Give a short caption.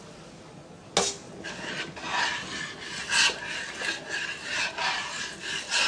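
Metal spoon against metal.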